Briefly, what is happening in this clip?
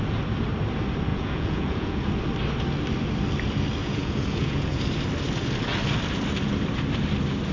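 Steady outdoor city ambience: a low rumble of distant traffic mixed with wind on the microphone.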